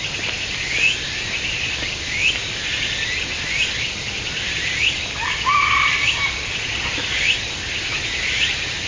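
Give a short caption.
Outdoor ambience of small birds chirping rapidly over a steady insect chorus.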